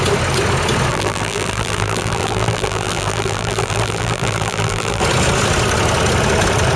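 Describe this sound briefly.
Vintage tractor engine running.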